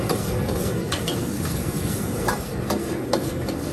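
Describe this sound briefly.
Stir-frying in a wok: a metal wok spatula scraping and clacking against the steel wok many times, with food sizzling over the steady low rush of a high-flame commercial wok burner.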